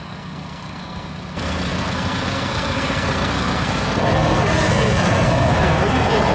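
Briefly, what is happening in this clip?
Diesel engines of parked emergency vehicles idling with a steady low hum.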